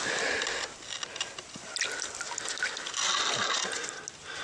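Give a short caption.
Shallow creek water sloshing and splashing in several bursts as boots wade through it and a hand reaches into the gravel bed and lifts out a stone, with a few sharp clicks of stones.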